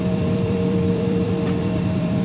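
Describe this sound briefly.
Inside the cabin of an Embraer E-175, its GE CF34 turbofan engines idling with the air-conditioning running: a steady drone with several held tones.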